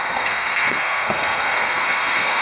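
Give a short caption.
Twin-engine jet airliner on final approach passing low overhead.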